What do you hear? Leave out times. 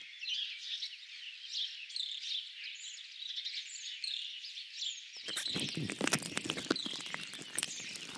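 A dense chorus of small songbirds chirping and singing, with many short calls overlapping without a break, and scattered sharp ticks among them.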